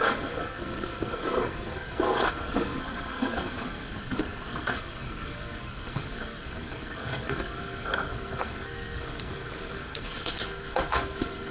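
Trading-card box and its plastic-wrapped packs being handled and opened: scattered light taps, rustles and clicks, with a few sharper clicks near the end.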